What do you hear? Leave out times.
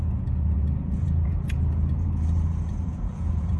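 A car engine idling, heard from inside the cabin as a steady low hum.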